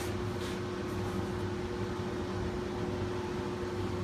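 Steady electric motor hum with a constant mid-pitched tone, from a running 1953 BCA jig borer. A few faint clicks come near the start as the rotary table's handle is worked.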